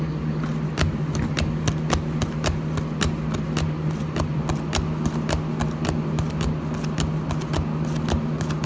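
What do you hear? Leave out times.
Football trading cards being flicked one at a time off a stack in the hand, each card giving a short crisp snap.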